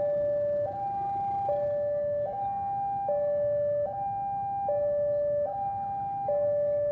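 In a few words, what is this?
level crossing alarm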